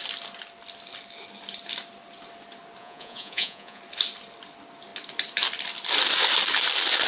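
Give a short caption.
Polystyrene packing peanuts squeaking and crunching in a cardboard box as hands rummage through them and pull out plastic-wrapped packages, with the wrap crinkling.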